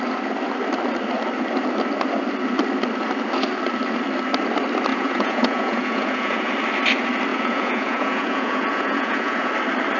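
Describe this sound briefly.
HO scale model train running along the track: a steady whir of a small electric motor and gearing. A few sharp clicks sound as the wheels cross rail joints and turnouts.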